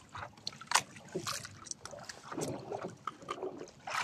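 Water splashing against a small boat's hull as a fish is hauled out of the sea on a handline, then scattered light clicks and taps while the line and fish are handled.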